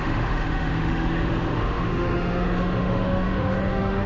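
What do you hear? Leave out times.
Race car engine heard from inside its stripped, caged cabin, running hard at speed on track.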